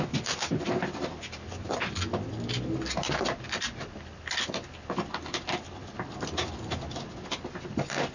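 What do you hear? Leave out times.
Hands handling and fitting the blue plastic housing parts of a desoldering gun on a wooden board: scattered clicks, taps and knocks.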